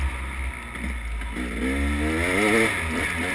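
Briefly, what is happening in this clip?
Dirt bike engine revving up and down over and over as the throttle is worked along a trail.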